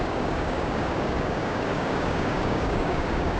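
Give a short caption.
Ocean surf breaking and washing up a sand beach: a steady wash of waves that swells and eases.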